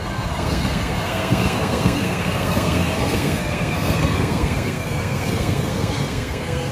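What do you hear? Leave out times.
JR 209 series electric train pulling in and rolling past close by, its traction motors whining in tones that fall steadily in pitch as it slows, over wheel-on-rail rumble.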